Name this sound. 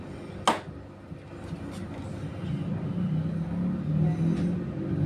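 traffic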